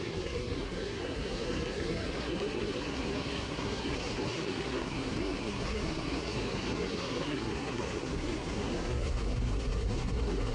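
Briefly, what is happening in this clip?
Small moorland waterfall and river cascade, rushing water running steadily over rock.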